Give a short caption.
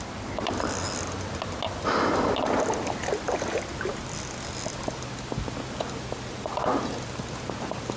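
Spinning rod and reel being handled while a biting fish is worked in.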